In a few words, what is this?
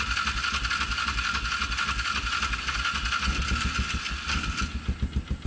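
UTV engine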